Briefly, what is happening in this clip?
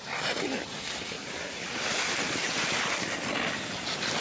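Skis sliding and scraping over packed snow, mixed with wind rushing over the phone's microphone. The noise grows gradually louder over the stretch.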